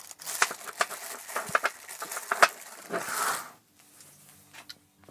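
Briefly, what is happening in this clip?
Hands rummaging through a tray of small bolts and fixings: crinkly rustling with many sharp clicks of small metal parts knocking together.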